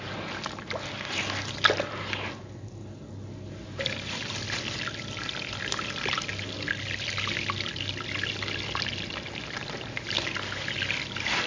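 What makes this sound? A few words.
water splashing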